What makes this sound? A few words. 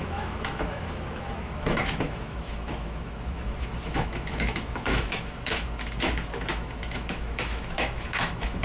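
wiring work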